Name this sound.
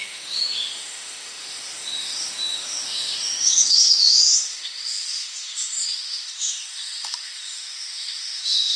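birds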